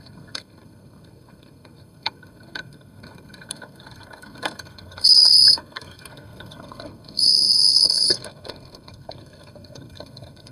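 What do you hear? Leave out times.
Cricket calling.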